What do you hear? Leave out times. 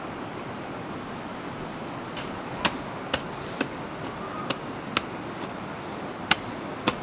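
Insects chirring steadily in one high, thin, unbroken band.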